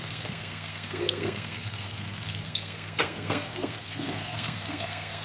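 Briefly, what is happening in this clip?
Tofu and minced-chicken nugget patties frying in hot oil in a wok: a steady sizzling hiss. A few short sharp knocks.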